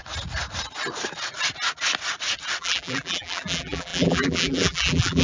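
Sheet of 100-grit sandpaper, held by hand, rubbed back and forth over dried Bondo body filler and resin on a car dash. It makes a fast, even run of scratchy strokes, smoothing the filler, and the strokes grow heavier about four seconds in.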